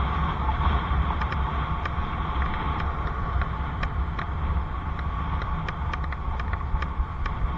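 Wind rumbling on a helmet-mounted camera microphone during a bicycle ride, a steady low noise, with a scatter of light clicks through the second half.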